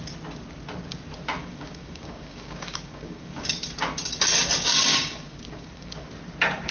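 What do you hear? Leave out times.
A wood fire crackles faintly in a cast-iron wood stove.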